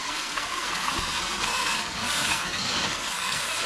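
Steady rush of shallow creek water running over rock ledges.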